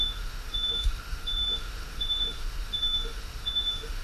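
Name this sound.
patient monitor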